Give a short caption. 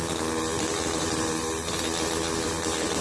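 MAG welding arc laying a vertical-up weld.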